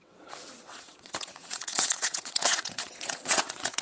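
Foil trading-card pack torn open by hand, its wrapper crinkling: a dense run of sharp crackles that starts softly about half a second in and grows louder from about a second and a half on.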